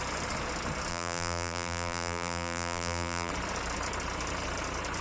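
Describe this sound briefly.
An engine idling steadily.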